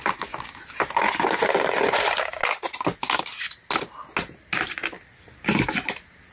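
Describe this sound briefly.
Paper and cardboard packaging rustling and crinkling, with sharp clicks and knocks, as coiled USB cables are pulled out of a small cardboard box.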